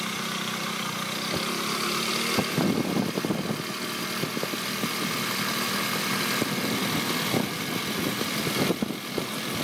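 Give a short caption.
Motorcycle engine running at a steady cruise while riding.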